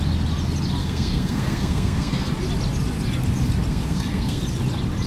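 A steady low rumble with small birds chirping faintly and repeatedly over it.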